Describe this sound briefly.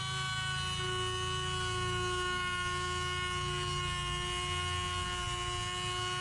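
NRT-Pro 903HD mini rotary grinder running through its flexible-shaft handpiece with a steady high whine, drilling a small hole into a thick piece of wood.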